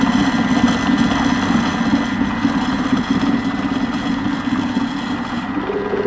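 Thermomix TM5 motor running at speed 5, its blades mixing a full bowl of chocolate cake batter with freshly added flour: a loud, steady whir, with a change in tone about five seconds in.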